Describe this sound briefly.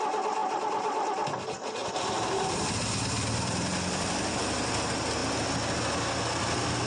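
1959 Ford F250's inline six-cylinder engine cold-started after sitting three to four years: a click.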